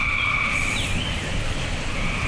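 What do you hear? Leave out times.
Frogs calling.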